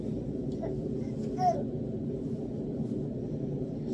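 A baby's brief, high-pitched vocalization about one and a half seconds in, with a few fainter baby sounds before it, over a steady low hum.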